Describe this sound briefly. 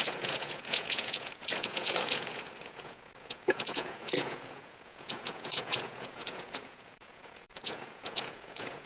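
Taped-up parcel packaging being torn open and crinkled by hand: irregular rips, rustles and sharp crackles, with short pauses between.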